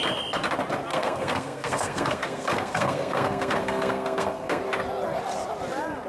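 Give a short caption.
Indistinct overlapping voices of players and sideline spectators at a lacrosse game.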